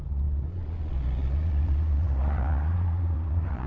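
Car engine running with a steady low hum as cars move off along a road, with a rush of tyre and road noise swelling about two and a half seconds in and again near the end.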